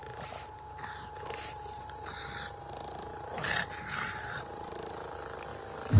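A percussion massage gun running with a steady hum while its head is pressed against a pug's face, with short sounds from the pug over it. A loud low thump comes near the end.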